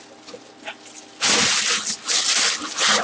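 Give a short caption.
Clear plastic bag around a football helmet rustling and crinkling as it is handled, in irregular bursts.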